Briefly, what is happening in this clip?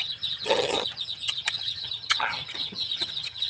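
Eating sounds, chewing and lip-smacking with a few sharp clicks, over a steady high-pitched buzzing outdoor background with a fast flutter.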